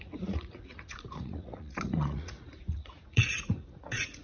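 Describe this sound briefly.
A person eating instant noodles: soft, irregular chewing and slurping.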